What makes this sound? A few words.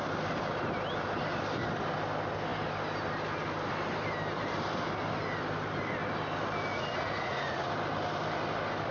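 steam locomotive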